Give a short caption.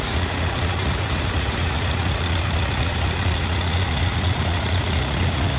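Trucks' diesel engines running as a slow convoy rolls past at close range.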